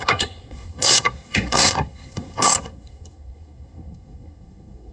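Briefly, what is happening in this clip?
Hand ratchet clicking in short runs with pauses between them as the top mount nuts of a rear shock assembly are tightened.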